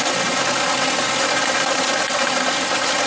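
Steady low hum inside a stopped vehicle with its engine running, with a couple of faint ticks.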